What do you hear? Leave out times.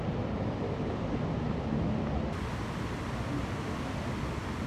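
Steady rushing splash of fountain jets falling into their basin.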